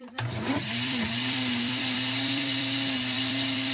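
Countertop blender switched on about half a second in on its ice-crush setting, blending a smoothie. Its motor gets up to speed and then runs steadily and loudly.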